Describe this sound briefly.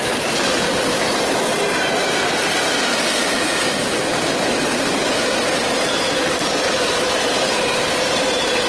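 Long string of open-top freight hopper cars rolling steadily past, their steel wheels rumbling and rattling on the rails, with a steady ringing tone running through the noise.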